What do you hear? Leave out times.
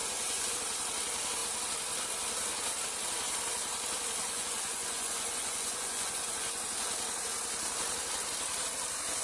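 Small engine of a ride-on rice reaper running steadily under load while its cutter header mows standing rice, a continuous mechanical noise with no pauses.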